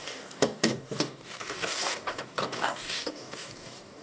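A long steel straightedge being handled and laid down on a leather hide on a workbench: a few sharp clacks and knocks in the first second or so, then scraping and rubbing as the rule and the leather are slid into place.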